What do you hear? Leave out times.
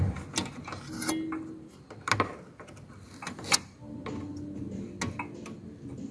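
Plastic clicks and rubbing as fingers work a headlight bulb and its wired plug in the back of the headlight housing.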